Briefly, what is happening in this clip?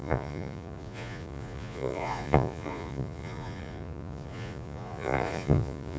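Laminated hardwood end-grain strips being lifted, flipped and set back down on a wooden workbench: several sharp wooden knocks, about four, with the blocks sliding and rubbing against each other in between.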